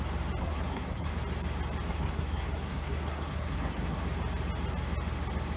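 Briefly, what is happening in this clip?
Car engine idling steadily on an Edelbrock 1406 Performer 600 CFM carburetor: a low, even drone with a hiss over it. The passenger-side idle mixture screw is being fine-tuned for the highest idle vacuum.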